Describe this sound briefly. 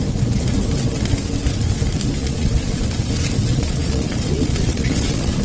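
Wood fire burning in a fireplace: a steady low rumble of flames under a constant hiss.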